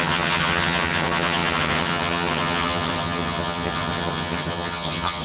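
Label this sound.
stream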